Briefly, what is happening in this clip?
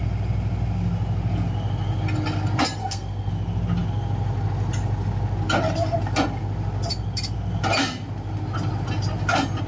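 Daewoo Solar 280LC-III excavator's diesel engine running steadily under load as its steel tracks climb onto a lowboy trailer, with scattered sharp metallic clanks and short squeaks from the tracks on the steel ramp and deck.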